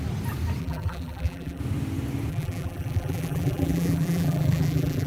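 Street traffic with vehicle engines running. One passes close: its low engine hum swells about four seconds in and drops off near the end.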